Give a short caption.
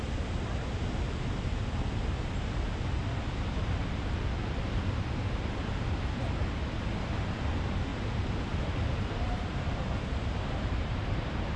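Steady rush of water from Niagara's Horseshoe Falls: an unbroken wall of noise with a heavy low rumble.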